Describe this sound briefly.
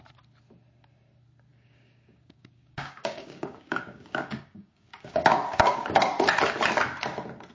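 Plastic sport-stacking cups clattering on a stacking mat as 3-3-3 stacks are quickly built up and brought down.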